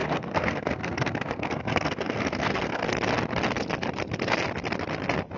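Wind buffeting the microphone of a motorcycle riding at speed, over the bike's running and road noise, in a steady gusting rush with a brief lull near the end.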